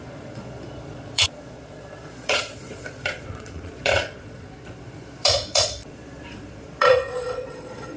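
Spoon and metal ladle knocking against a clay cooking pot several times during stirring, in short sharp clacks. About six and a half seconds in, a steel plate lid is set down on the pot's rim and gives a brief metallic ring.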